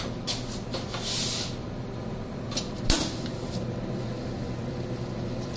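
Handling noises while a machine is worked on: a few light clicks, then one sharp click about three seconds in, over a low steady hum.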